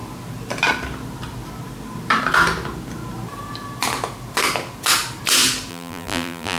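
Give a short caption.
Large plastic building blocks being handled and snapped together, a series of irregular sharp clicks and plastic knocks, some in quick pairs and clusters.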